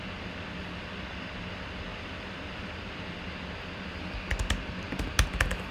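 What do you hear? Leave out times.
A steady low hum.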